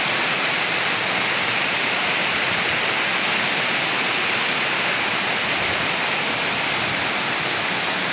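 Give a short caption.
Water of a small waterfall cascading over and between large boulders: a steady rushing noise.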